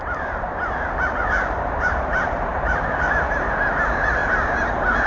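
A flock of crows cawing, many calls overlapping in a continuous chorus over a steady low rumble.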